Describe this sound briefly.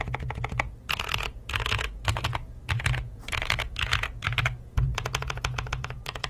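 Fast typing on a custom 60% mechanical keyboard: lubed NK Cream linear switches under PBT keycaps, on a polycarbonate plate in a foam-filled, tape-modded walnut wood case. The keystrokes come in quick runs broken by short pauses.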